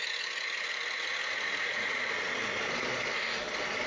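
Radio-controlled scale model vehicle running, heard from on board: a steady high motor whine with noise above it, swelling briefly about three and a half seconds in.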